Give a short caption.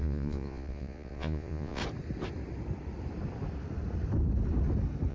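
Wind buffeting the microphone, heard as an uneven low rumble with occasional clicks.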